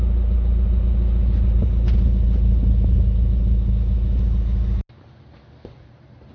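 Exhaust of a Toyota Tercel wagon's four-cylinder engine, heard close to the tailpipe, running steadily with a deep low note. It cuts off suddenly about four and a half seconds in, leaving only faint background noise with a single click.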